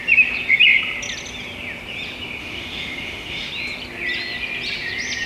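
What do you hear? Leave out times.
Songbirds singing: a continuous chorus of chirps and trills.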